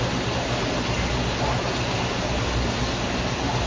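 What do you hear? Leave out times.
Steady, even rush of aquarium water circulation and aeration, over a faint low hum.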